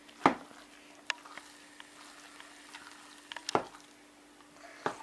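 A metal utensil clicking now and then against a plastic bowl while stirring a meatball mixture of minced meat, rice and grated carrot: a few sharp, irregular taps over a faint steady hum.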